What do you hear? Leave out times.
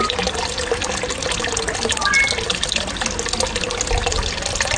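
An African grey parrot whistling in the background.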